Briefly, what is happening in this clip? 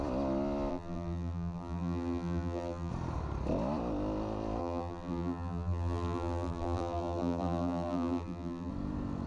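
Kawasaki KX250F four-stroke single-cylinder motocross engine under hard riding, heard close from on the bike: the revs climb and fall back again and again as it accelerates, shifts and slows around the dirt track.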